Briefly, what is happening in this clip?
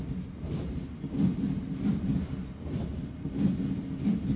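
Southeastern Class 707 electric multiple unit pulling away along the platform and gathering speed.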